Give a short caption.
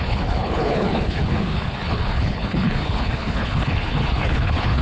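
Wind buffeting the microphone over tyre noise as a mountain bike rolls along a dirt trail.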